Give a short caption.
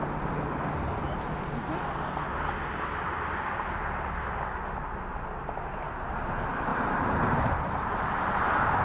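Vehicle on the move: steady road and engine noise.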